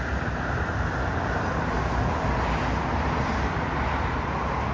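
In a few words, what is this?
jet engine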